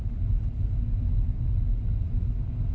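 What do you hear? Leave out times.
Car driving on town streets, heard from inside the cabin: a steady low rumble of engine and tyre noise.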